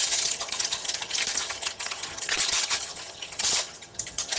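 Foil booster-pack wrapper crinkling and tearing as it is pulled open by hand: a run of dry crackles, the sharpest about halfway through.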